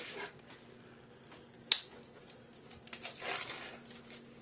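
A cardboard food box being handled and set upright on a kitchen counter: soft rustling, with one sharp tap about two seconds in.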